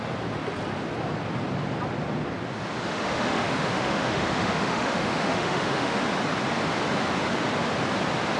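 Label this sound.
water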